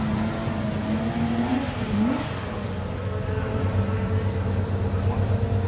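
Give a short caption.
Race car engine idling steadily.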